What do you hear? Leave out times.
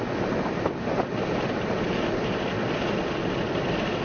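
Car driving at highway speed: steady tyre and wind noise.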